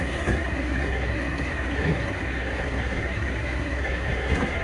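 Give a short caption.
Oshkosh deice truck's engine idling steadily, with a steady high whine running over the low hum.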